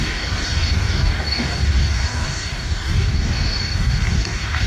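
Steam locomotive working slowly along the track: a steady low rumble with a faint, steady high-pitched tone above it, and a couple of light clicks near the end.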